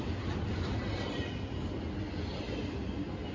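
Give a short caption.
Double-stack intermodal freight train's well cars rolling past close by: a steady, loud rumble and rattle of steel wheels on rail, with regularly repeating clacks as the wheels pass over the rail joints.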